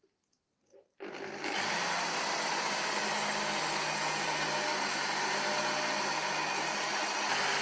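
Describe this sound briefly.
Power drill running steadily, spinning a welding rod held in its chuck while the rod is sanded clean with sandpaper: a steady motor whine with a hiss.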